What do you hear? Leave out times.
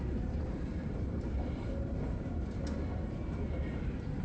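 Steady low rumble of background noise with a few faint clicks.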